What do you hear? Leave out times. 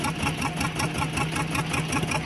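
A small fishing boat's inboard engine idling with a rapid, even chugging beat that does not change.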